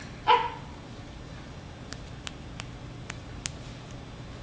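Shetland sheepdog puppy giving one short, sharp bark about half a second in, followed by a few light clicks.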